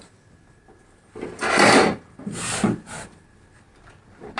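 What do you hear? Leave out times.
Handling noise from an orange MDPE pipe and its electrofusion fitting being set up on a wooden table: a few separate knocks and clunks.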